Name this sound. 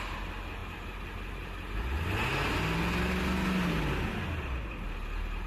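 diesel engine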